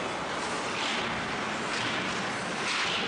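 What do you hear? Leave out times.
Loud, steady din of an ice hockey game in a rink.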